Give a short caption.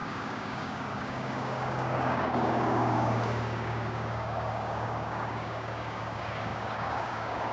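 Road traffic: several vehicles pass one after another, each swelling and fading, over a steady low engine hum.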